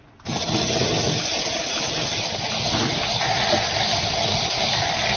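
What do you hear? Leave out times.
Remote-control poop toy's small drive motor whirring as it drives over a wooden tabletop, in short stop-start bursts.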